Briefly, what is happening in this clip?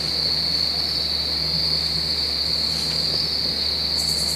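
Crickets chirring in a steady, unbroken high trill.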